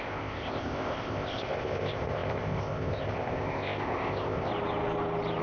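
Helicopter circling overhead: a steady rotor and engine drone whose pitch rises slightly about halfway through.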